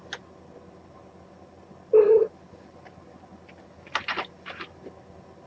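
A young kitten mews once, a short call about two seconds in, against near silence. A few faint clicks follow near the end.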